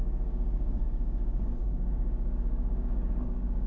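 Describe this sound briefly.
Kubota KX033-4 mini excavator's three-cylinder diesel engine running steadily at working speed while the hydraulic boom and bucket pull brush, heard from the operator's seat.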